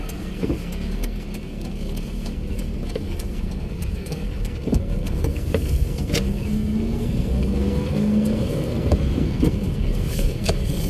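Car engine and tyres on a wet road, heard from inside the cabin: a steady low rumble with road hiss. The engine note rises as the car speeds up about seven seconds in. Scattered light ticks run through it.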